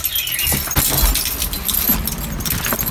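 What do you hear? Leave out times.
Small metal pieces jingling and clinking in many quick, irregular clicks, as at a front door when a dog on a lead is taken out.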